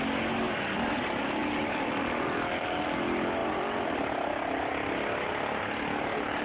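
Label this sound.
motorcycle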